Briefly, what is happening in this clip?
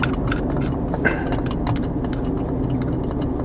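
A few faint clicks and taps as fingers handle a plastic suction-cup camera mount and clamp on a car windshield, over a low steady hum.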